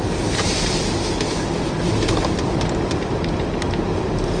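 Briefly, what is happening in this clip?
Steady road and engine rumble heard inside a car driving on a snow-covered highway.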